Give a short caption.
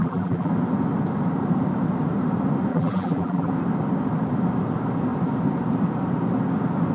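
Steady cabin noise of a Boeing 777-300ER in cruise: an even low drone of its GE90 engines and the air rushing past the fuselage.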